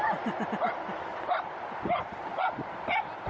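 A dog barking repeatedly, about five short barks roughly half a second apart, after a brief gliding whine at the start.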